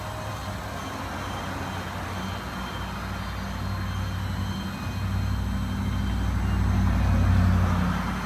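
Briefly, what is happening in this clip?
Motor vehicle passing by.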